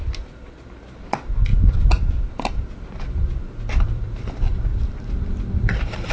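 A cardboard Big Mac clamshell box being handled as the burger is lifted out: scattered sharp taps and rustles, with a cluster of them near the end.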